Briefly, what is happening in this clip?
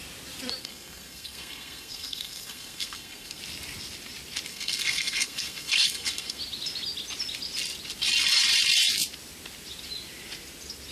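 Scattered metallic clinks and scrapes from a chain and a corrugated steel rebar as the rebar is levered out of the ground with a wooden pole.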